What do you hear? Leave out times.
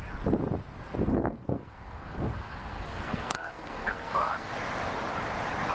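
Wind buffeting the microphone of a bike-mounted camera while riding.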